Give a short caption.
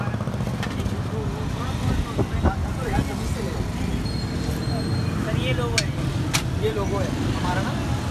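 Busy street ambience: a steady low rumble of traffic with background chatter.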